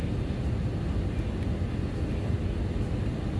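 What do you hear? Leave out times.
Steady low rumble of an Airbus A321's engines and rushing air heard inside the passenger cabin during descent on approach to landing.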